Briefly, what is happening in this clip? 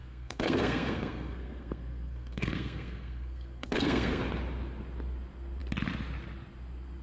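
A Brothers Pyrotechnics 'Medalist' 500 g 30-shot cake firing.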